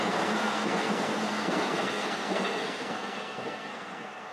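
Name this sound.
crossing bell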